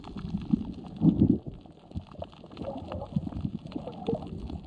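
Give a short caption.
Muffled underwater sound picked up by a camera held below the surface: water gurgling and rumbling with scattered short knocks and thuds.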